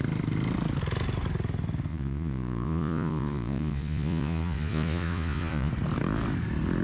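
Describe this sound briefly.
Dirt bike engines running on a wooded trail: a steady low engine rumble throughout, with bikes revving as they pass now and then.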